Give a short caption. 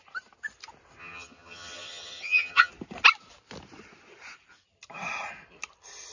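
A dog whining and yelping in short calls that slide up and down in pitch.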